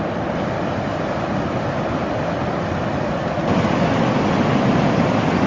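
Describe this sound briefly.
River rapids rushing steadily over rocks.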